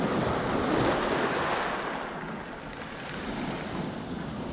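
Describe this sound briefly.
Sea waves washing onto a pebble shore.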